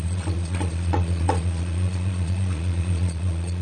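Silicone spatula stirring a thick, simmering mixture of milk and cracked wheat in a kadhai, with a few short scrapes against the pan in the first second and a half. A steady low hum runs underneath.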